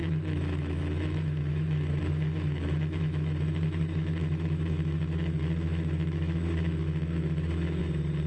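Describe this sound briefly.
Quadcopter's electric motors and propellers, heard from its own onboard camera, holding a steady buzzing hum during flight.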